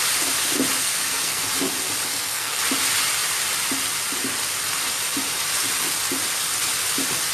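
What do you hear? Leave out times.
Spice paste and chopped spring onions sizzling in oil in an aluminium wok, stirred with a spatula that knocks and scrapes on the pan.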